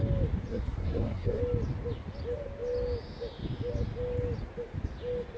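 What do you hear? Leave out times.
Birds calling in a garden.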